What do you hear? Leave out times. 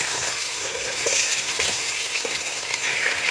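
Chicken wing drumettes frying in hot oil in a non-stick pan.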